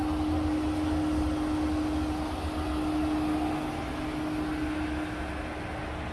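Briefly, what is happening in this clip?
Pool equipment running: a steady mechanical hum with a constant low tone and rumble.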